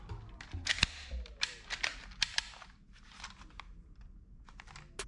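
Plastic toy guns being handled and triggered: a string of sharp clicks and snaps, irregularly spaced, with a short burst of noise near the end.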